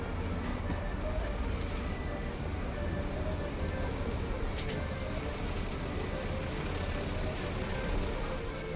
A soundscape piece made of field recordings in the area, encompassing the subway station, the ferry boat harbour, the street market, the cafes...It goes from downtown Lisbon to Principe Real